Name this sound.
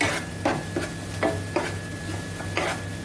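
spatula stirring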